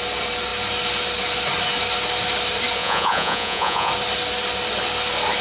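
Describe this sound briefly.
Dog panting while it chases a rooster, over a steady background hiss.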